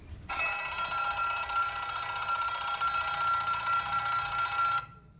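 Railway level-crossing warning bell ringing continuously and loudly, starting about half a second in and cutting off abruptly about four and a half seconds later.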